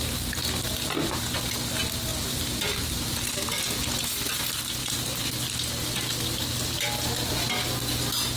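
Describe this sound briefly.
Hamburger fillings sizzling on a hot griddle, a steady hiss broken by scattered clicks and scrapes of a metal spatula.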